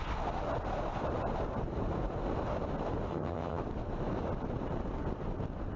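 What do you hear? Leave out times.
Suzuki DR650 motorcycle ridden at highway speed: a steady rush of wind over the helmet camera's built-in microphone, mixed with engine and road noise.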